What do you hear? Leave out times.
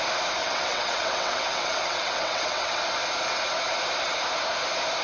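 1996 Yamaha YZ125's 125 cc two-stroke single-cylinder engine.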